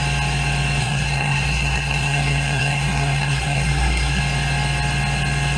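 Rodime RO252 ST-412 hard drive spinning at 3600 RPM while its band-driven stepper actuator seeks back and forth across the tracks without pause: a steady whirring hum with a continuous stepping buzz.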